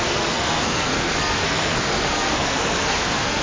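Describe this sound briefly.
Loud, steady hiss of static with no change in it: the empty audio channel of a 5.8 GHz analog FPV video feed as recorded at the receiver.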